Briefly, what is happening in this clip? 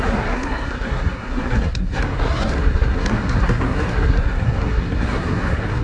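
Wind buffeting the action-camera microphone, with mountain bike tyres rolling over a rutted dirt and gravel track and the bike rattling and knocking over stones on a descent.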